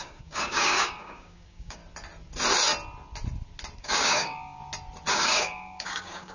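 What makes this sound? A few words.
file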